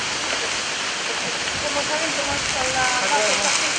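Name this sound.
voices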